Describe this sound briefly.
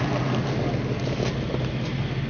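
Steady low hum of an idling vehicle engine, with scattered footsteps crunching on gravel.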